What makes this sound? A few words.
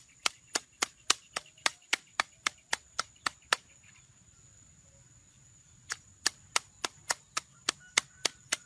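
chopping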